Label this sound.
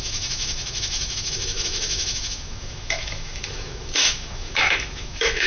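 salt pouring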